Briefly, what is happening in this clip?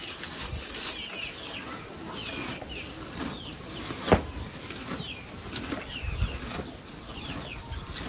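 Chicks peeping: many short, high peeps, each falling in pitch, over scattered knocks and rustling.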